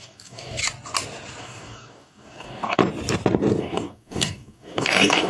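TİSAŞ Zigana semi-automatic pistol being handled and put back together: a series of sharp metallic clicks, with a busier stretch of clicking and scraping near the end as parts are fitted.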